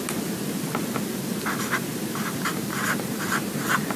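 Felt-tip marker on paper: a small click near the start as the cap comes off, then a series of faint short writing strokes.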